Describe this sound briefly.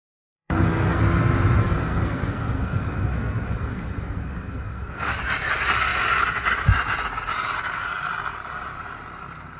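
Motorcycle on-board camera audio: loud rumbling engine and wind noise.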